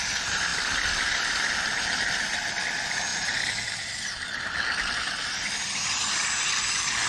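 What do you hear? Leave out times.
RC car running on jar lids instead of tyres across rough concrete: its electric motor whines, rising and falling in pitch with the throttle, over the steady noise of the hard lids on the surface.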